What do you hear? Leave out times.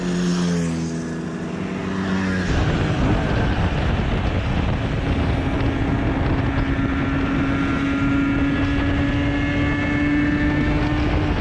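Small 50cc two-stroke moped engines going past, their pitch shifting as they pass.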